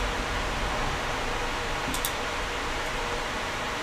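Steady hiss of room tone with a few faint clicks from computer input as tool numbers are edited: one at the start and a quick pair about two seconds in.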